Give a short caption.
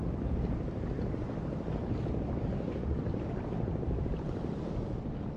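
Wind blowing on the microphone over choppy sea, with waves washing and splashing around a kayak; a steady, low-heavy rush with no clear single event.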